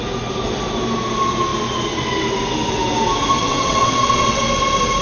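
Metro B Line subway train approaching through the tunnel into the station: a rumble that slowly grows louder, with a high whine that slides slowly down in pitch and then holds steady as the train slows.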